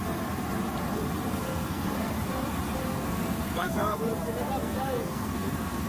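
A steady, loud low rumble with voices talking faintly in the background.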